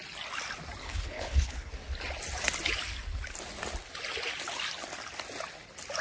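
Small waves lapping gently at a shell-and-gravel beach, with wind rumbling on the microphone for a couple of seconds about half a second in.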